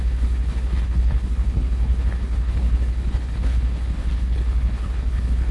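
Steady low hum and rumble with faint hiss from an old film soundtrack, fluttering rapidly, with no other sound.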